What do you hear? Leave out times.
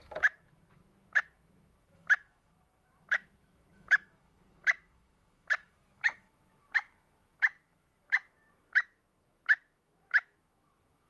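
Female green junglefowl calling, the hen's call to the male.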